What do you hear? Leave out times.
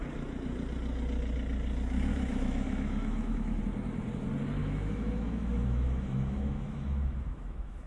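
Cars driving past on a street, engine and tyre noise swelling and fading.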